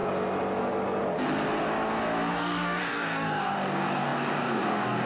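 Endurance racing prototypes' engines running at high revs. Around the middle one car sweeps past, its pitch dropping as it goes by.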